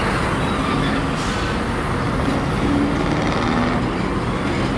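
Steady rolling rumble of a passenger train moving away on the rails.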